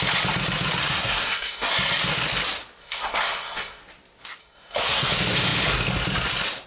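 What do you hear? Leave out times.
Small single-cylinder mini bike engine being started. It fires in several short bursts that die away again.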